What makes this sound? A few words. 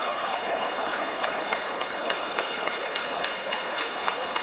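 horn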